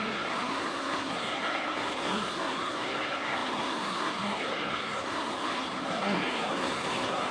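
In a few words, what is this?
factory machinery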